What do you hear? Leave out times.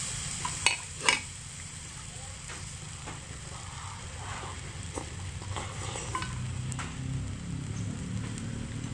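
Hot pot broth sizzling and bubbling on the stove, with chopsticks stirring and clicking against the pot and bowl.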